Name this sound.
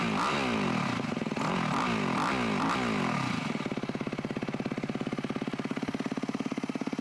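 dirt bike engine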